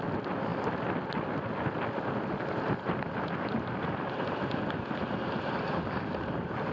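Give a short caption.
Steady rush of wind over the microphone during a bicycle ride in the rain.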